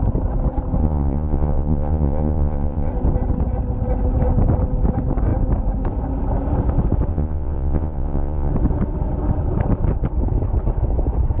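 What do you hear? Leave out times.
Steady wind rushing over the microphone of a GoPro action camera carried on a moving bicycle, with road noise from the tyres and occasional small knocks.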